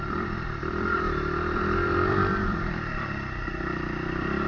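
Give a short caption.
Honda CRF80F dirt bike's small single-cylinder four-stroke engine running under way, its pitch rising and falling as the throttle is opened and closed.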